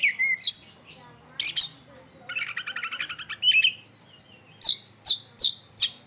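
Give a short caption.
Oriental magpie-robin singing loudly and without pause, in the full 'gacor ngeplong' style.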